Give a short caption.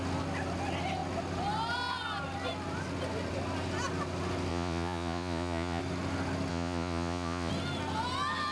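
Steady low machine hum of a fairground thrill ride.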